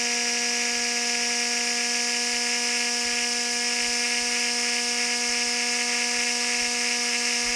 Sound effects > Objects / House appliances
blender motor mode 2
A blender spinning at the speed 2. Recorded with Zoom H6 and SGH-6 Shotgun mic capsule.
blender, blending, kitchen, motor